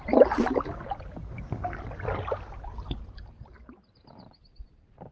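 Canoe paddles dipping and pulling through calm lake water, with irregular splashes and drips. The strokes die down after about four seconds to a few faint drips and knocks.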